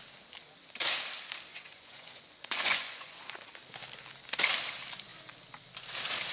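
A long wooden stick swung hard into thick brush and leaves: four loud swishing, crashing strokes, about one every two seconds.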